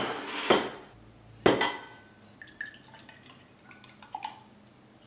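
A plate and a glass tumbler set down on a desk: four sharp knocks with ringing, then orange juice poured into the glass, much quieter, with light glassy clinks.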